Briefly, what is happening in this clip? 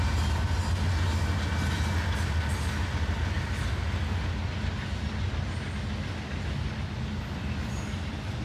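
Diesel freight train passing at speed.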